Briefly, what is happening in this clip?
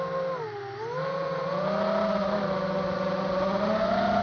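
Hexacopter's electric motors and propellers whining in flight, picked up by the camera mounted on the craft.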